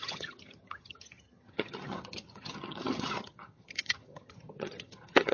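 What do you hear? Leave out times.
Forest crabs being scrubbed with a plastic scrub brush: irregular wet brushing strokes over the shells with small clicks, splashes and dripping water.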